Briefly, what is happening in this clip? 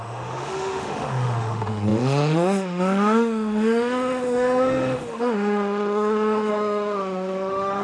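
Classic rally car's engine accelerating hard past on a gravel road.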